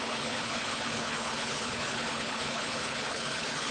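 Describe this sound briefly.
CNC router spindle running with its bit cutting thin plastic sheet: a steady, loud hiss and whine over a constant hum.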